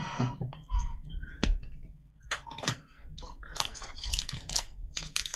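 Trading cards being handled and flipped through by hand: a run of light clicks and rustles of card stock, which crowd closer together in the second half.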